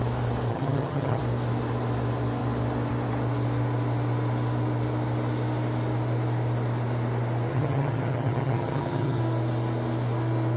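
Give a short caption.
Cabin drone of an ATR 42-300's Pratt & Whitney PW120 turboprops and propellers at climb power just after lift-off: a loud, steady low propeller hum with fainter whining tones that slowly rise in pitch.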